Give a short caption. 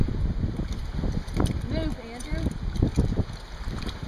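Wind buffeting the microphone at the water's edge.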